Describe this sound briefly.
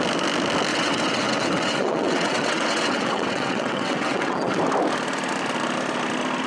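Vehicle engine running while driving on a gravel road, with rumbling road and tyre noise.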